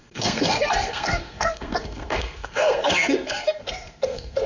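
A young man laughing hard, a rapid run of short, breathy bursts that breaks out about a third of a second in and keeps going.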